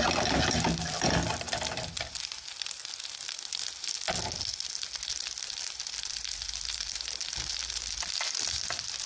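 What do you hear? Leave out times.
Egg omelette frying in oil in a nonstick pan.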